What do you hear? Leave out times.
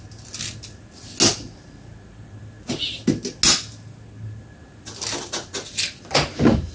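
Sharp clicks and taps with a few short rustling stretches from a steel tape measure and marker pen being handled over a foam seat cushion.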